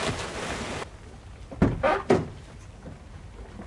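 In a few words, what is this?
clunk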